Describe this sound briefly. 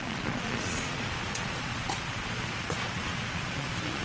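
Garlic bulbs clicking and rustling as they are handled and picked out of a wicker basket: scattered sharp light clicks over a steady background hiss.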